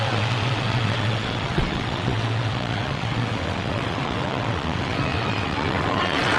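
Twin-engine turboprop airliner's engines and propellers running as the aircraft rolls away along the runway: a steady low hum under an even rushing noise.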